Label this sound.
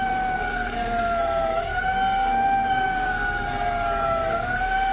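siren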